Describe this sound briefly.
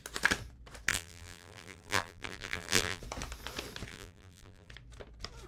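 A paper envelope being opened and handled: irregular rustling and crinkling, broken by several sharp, louder rips and crackles.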